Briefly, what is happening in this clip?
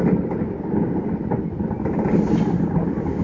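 Fireworks shells bursting in a continuous barrage, heard as a muffled, uneven rumble of overlapping booms.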